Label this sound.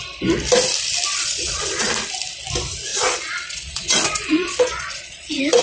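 stirring spoon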